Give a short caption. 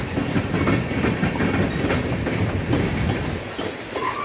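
Freight train of tank cars and covered steel-coil cars rolling past, its wheels clicking over rail joints.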